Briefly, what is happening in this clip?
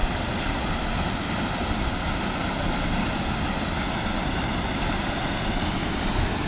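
Wind rumbling on the microphone over the steady rush of water from a small river waterfall and rapids.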